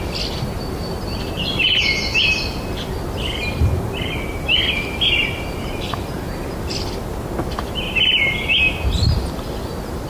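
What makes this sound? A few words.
bird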